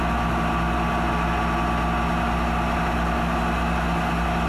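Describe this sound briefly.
Truck-mounted mobile crane's diesel engine running steadily with a deep rumble while the crane holds a suspended precast concrete girder segment on its hook.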